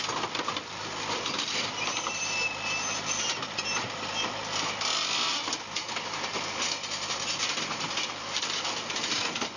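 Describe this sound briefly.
Diesel engine of an Atlas Copco ROC 642HP crawler drill rig running.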